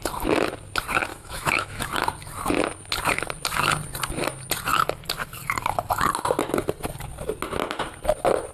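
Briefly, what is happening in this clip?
Broken clay pieces crunched and chewed close to the mouth.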